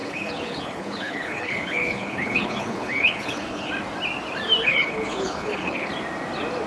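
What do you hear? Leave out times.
Small birds chirping and singing, many short calls one after another, over a steady low background noise.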